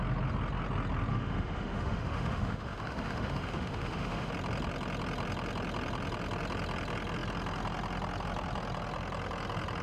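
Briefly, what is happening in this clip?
Ford 6.0L V8 diesel engine idling steadily, with a clattering diesel tick.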